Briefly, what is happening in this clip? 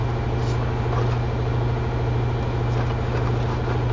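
A steady low hum, with a few faint light clicks as a hand screwdriver turns a screw into a Shakespeare Sigma 60 spinning reel's plastic case.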